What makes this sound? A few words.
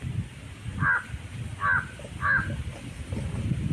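crow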